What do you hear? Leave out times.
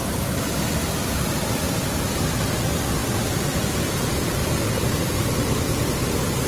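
Waterfall on a small peat-brown river pouring into a pool: a steady, even rush of falling water.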